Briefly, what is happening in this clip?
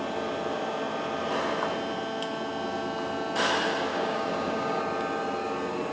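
LUCAS VBU 400 hydraulic trimming and beading machine running with a steady hum of several tones.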